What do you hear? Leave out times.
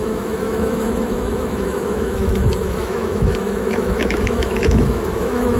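Honeybees buzzing at a busy hive entrance, a steady hum of many foragers flying in and out, some bringing in pollen.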